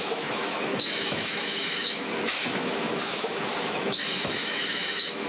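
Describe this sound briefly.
Industrial machine running.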